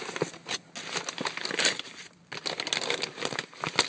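A plastic mailer bag crinkling in irregular bursts as a key is worked into it to tear it open.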